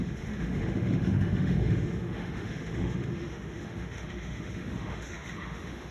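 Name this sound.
thunderstorm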